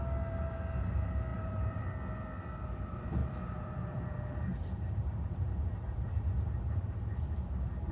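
Tram running along city track, heard from inside near the front: a steady low rumble, with an electric whine that slides slightly down in pitch and fades out about four and a half seconds in.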